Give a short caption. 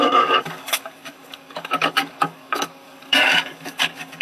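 Scraping, rubbing and clicking of rusty sheet metal as lamp parts are worked and handled, in scattered bursts.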